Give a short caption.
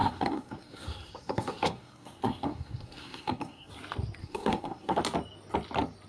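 A hand mixing small whole raw fish with sliced onions and spices in an aluminium pan.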